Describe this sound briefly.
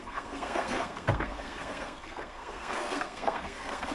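Leafy twigs and branches rustling and crackling against the bow of a small boat as it is worked into shoreline brush.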